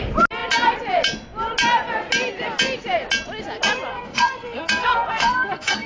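Crowd chanting briefly, then a wooden stick beating a metal pan in a steady rhythm of about three strikes a second, each strike ringing briefly, with voices under it.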